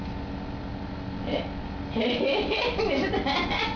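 Steady low room hum, then about two seconds in a person's voice starts up, loud and choppy.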